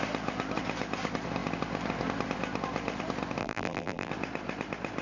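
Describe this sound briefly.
An engine running steadily at a constant speed, loud and close, with a fast even pulsing and no revving.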